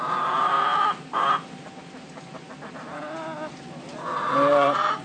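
Hens calling in loud, drawn-out, wavering calls, with shorter, quieter calls between them and a second loud run about four seconds in. It is the fussing 'talking' of wet hens just brought in from the rain.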